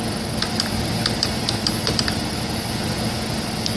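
A quick, uneven run of about ten light clicks, then a single click near the end, from a computer's controls as an on-screen document is scrolled down. A low steady hum runs underneath.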